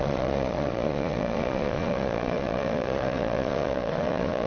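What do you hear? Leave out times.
Tobu 9050 series electric train running at speed, heard on board.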